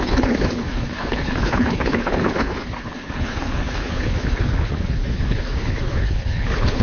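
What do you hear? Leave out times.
Wind rushing over the camera microphone and a mountain bike's tyres rolling fast over a dirt downhill trail. The noise is steady, with a few short lulls.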